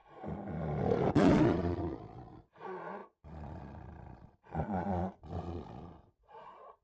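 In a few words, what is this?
big cat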